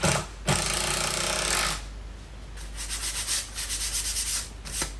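Cordless drill driving a screw into a plywood top for about a second and a half after two short trigger blips, then sandpaper rubbed by hand over the plywood in quick back-and-forth strokes.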